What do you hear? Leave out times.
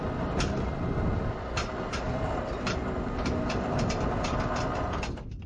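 A heavy vehicle's engine running steadily, with scattered sharp metallic clicks and knocks over it.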